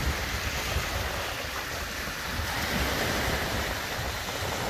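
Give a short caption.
Lake waves washing onto the shore, swelling and easing, with wind buffeting the microphone.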